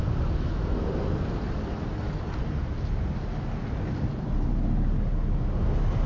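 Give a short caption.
Car engine and tyres at a slow crawl.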